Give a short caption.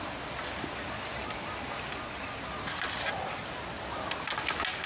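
Salmon head pieces being handled and turned in flour on a metal tray: scattered sharp clicks and light knocks against the tray.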